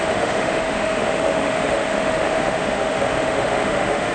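Steady hum of a fan motor: an even rushing noise with one constant whine.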